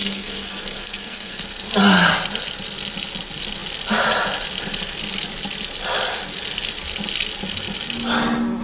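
Kitchen faucet running steadily into the sink while a man drinks from the stream, taking loud breaths about every two seconds. The running water stops near the end.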